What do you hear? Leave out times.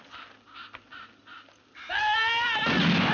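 Crows cawing over and over in short calls.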